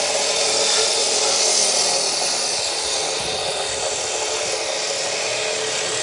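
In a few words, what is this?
machine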